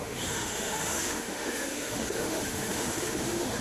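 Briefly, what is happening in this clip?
Radio-controlled solid-axle monster truck driving on dirt: a high motor-and-gear whine rising and falling in pitch as it speeds up and slows, with a hiss of dirt spraying from the tyres.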